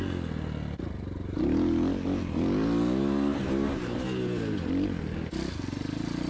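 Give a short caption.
Cheap Chinese 250cc dirt bike's engine under way, revving up and dropping back several times, with stretches held at steady high revs.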